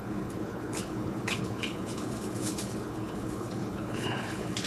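Handling noises from untangling a ring light's coiled power cable: a few light clicks and rustles, over a faint steady hum.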